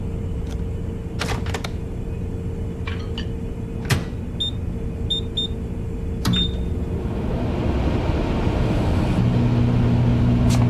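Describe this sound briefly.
Microwave oven: four short keypad beeps.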